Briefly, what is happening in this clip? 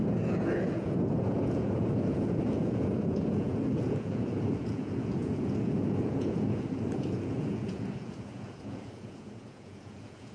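A long roll of thunder over steady rain.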